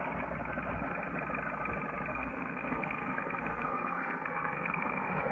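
Underwater ambience picked up by a GoPro in its housing on the seabed: a faint, steady muffled rumble with a fine crackle throughout.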